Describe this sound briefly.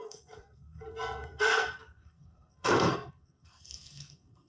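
Steel spatula scraping and tapping against a non-stick frying pan while a pancake is turned over.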